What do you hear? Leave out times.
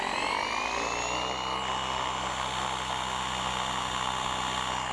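Align T-Rex 550E electric RC helicopter spooling up on the ground.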